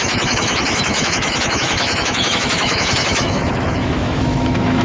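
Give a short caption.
Door-mounted machine gun firing rapid, sustained automatic bursts from a helicopter. Under the shots runs a steady low hum from the helicopter.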